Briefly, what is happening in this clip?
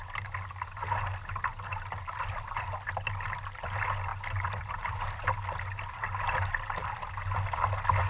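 Water gurgling and trickling steadily along the hull of a kayak moving over calm sea water, with a low rumble underneath.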